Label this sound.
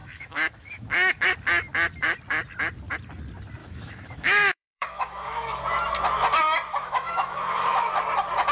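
ducks and chickens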